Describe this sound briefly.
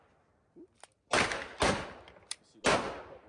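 Handgun shots on an outdoor range: six sharp reports at uneven intervals, each ringing off briefly.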